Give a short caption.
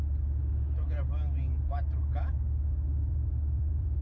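Steady low drone of a car's engine and tyres heard from inside the cabin while driving, with a man's voice speaking now and then.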